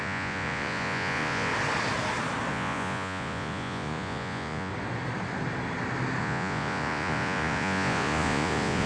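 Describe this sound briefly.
Road traffic on a multi-lane city road, cars and motorcycles driving past in a steady rumble.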